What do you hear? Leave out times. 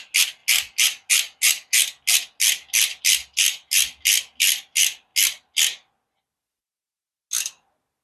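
Hand ratchet wrench clicking as it is worked on an engine bolt.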